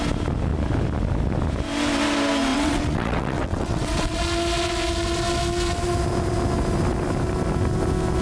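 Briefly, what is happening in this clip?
DJI Phantom quadcopter in flight, wind buffeting its microphone over the hum of its propellers.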